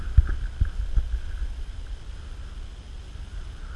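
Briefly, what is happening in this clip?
Low rumble of wind on the microphone.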